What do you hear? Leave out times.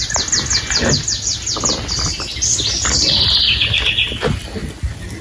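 A songbird singing.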